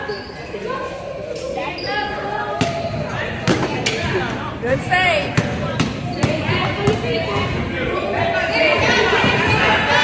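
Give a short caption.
A basketball bouncing on a hardwood gym floor during youth play, with voices calling out through the game, all echoing in a large gym.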